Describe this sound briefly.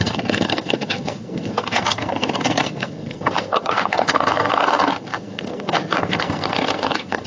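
Hand screwdriver turning screws out of a plastic speaker housing.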